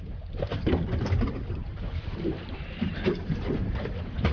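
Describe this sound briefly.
Wind buffeting the microphone aboard a small fishing boat, a steady low rumble, with scattered knocks and clatter throughout.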